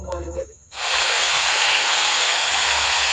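A steady, even hiss starts suddenly about half a second in. It is the soundtrack of a video clip playing back in the KineMaster editing app. A man's voice speaks briefly just before it.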